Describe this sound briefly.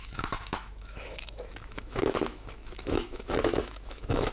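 Thin hollow ice crunching close up as it is bitten and chewed, with many quick, irregular sharp cracks and snaps, some much louder than the rest.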